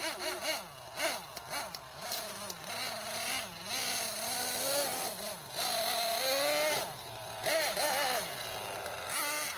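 Nitro RC monster truck's small glow engine running under throttle, its pitch rising and falling again and again as the truck is driven.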